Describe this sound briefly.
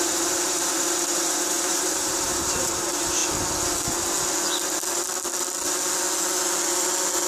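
Tree bumblebees fanning their wings at the entrance of a nest box, a steady, even buzzing drone: ventilating the nest to cool it in the heat.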